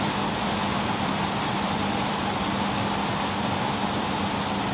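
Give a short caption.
Flip-dot display's many small magnetic discs flipping over together.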